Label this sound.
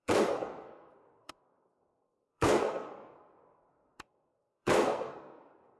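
rifle gunshot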